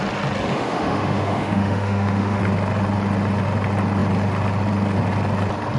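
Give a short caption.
Food processor motor running, blending a thick avocado, banana, date and cocoa pudding mixture.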